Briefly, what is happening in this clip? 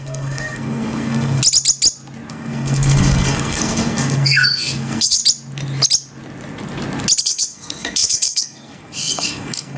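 Weaning peach-faced lovebird chicks and a parrotlet chirping.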